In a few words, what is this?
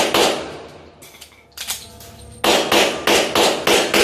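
pistol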